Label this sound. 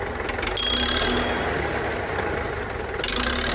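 motor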